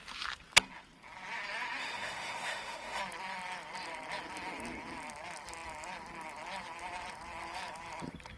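Fishing reel being cranked on a retrieve: a steady whirring whose pitch wavers with the cranking. It starts shortly after a sharp click about half a second in and stops near the end.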